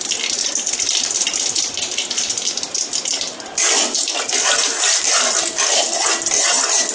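Mustard oil and ghee sizzling and crackling in a hot aluminium kadai. About halfway through, a metal spatula starts stirring them together and the sizzling grows louder, then it cuts off abruptly near the end.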